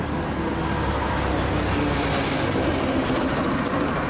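Street traffic, with a motor vehicle's engine rumble passing close by and swelling slightly through the middle.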